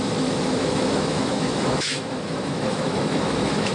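Historic SBB BDe 4/4 electric motor coach running steadily uphill, heard from inside its driver's cab: a continuous low hum and rumble of motors and wheels on the rails. A brief hiss comes about two seconds in.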